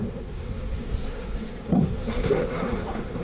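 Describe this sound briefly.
Kayak paddle strokes splashing and dripping in river water, uneven in rhythm.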